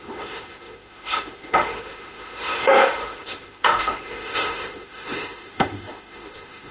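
Scattered knocks and clinks of metal kitchen pots and utensils being handled, about half a dozen separate strikes, the loudest about two and a half seconds in with a short ring after it.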